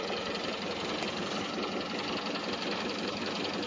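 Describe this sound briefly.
Renault Clio's engine idling steadily.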